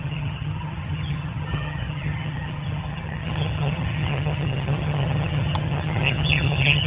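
Small birds chirping and calling, with a run of loud, sharp, rapid calls near the end, over a steady low hum.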